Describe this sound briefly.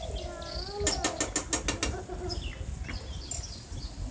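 Birds chirping and calling in the background, with wavering pitched calls and short high chirps.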